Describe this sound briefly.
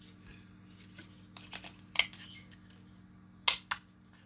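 Small plastic clicks and taps as the clear cover of a three-AA battery box is handled and pressed back into place.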